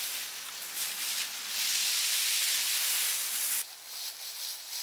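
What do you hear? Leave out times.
Rakes scraping and rustling through dry fallen leaves on a lawn, a steady noise with short scratchy strokes.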